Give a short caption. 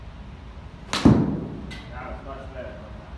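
Golf club striking a ball off a hitting mat on a full swing.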